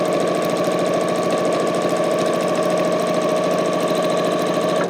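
Electric sewing machine stitching a seam at a steady speed: an even motor hum with rapid needle strokes, stopping suddenly near the end.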